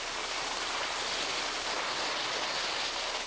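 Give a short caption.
Rushing hiss of skiing downhill with a handheld camcorder.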